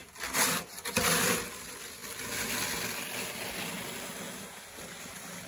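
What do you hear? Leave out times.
Snow shovel scraping and pushing wet, sticky snow across a concrete driveway.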